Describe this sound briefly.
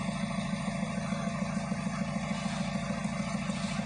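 Isuzu Elf's 4HF1 four-cylinder diesel engine idling steadily.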